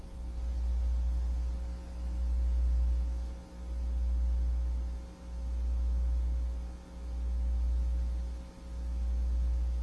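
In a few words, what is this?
hum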